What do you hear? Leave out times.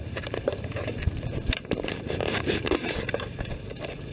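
Handling noise from a phone being swung about in the hand: rubbing, crackling and many knocks on the microphone, over a low rumble.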